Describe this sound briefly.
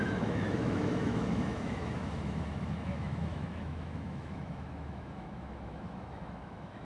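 A Southeastern Class 395 'Javelin' electric multiple unit running along the platform.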